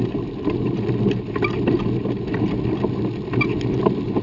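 Wheelchair tyres rolling over a dirt and gravel trail: a steady rumble with scattered small clicks of grit and pebbles under the wheels.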